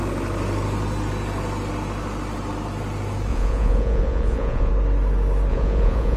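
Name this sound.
tractor engine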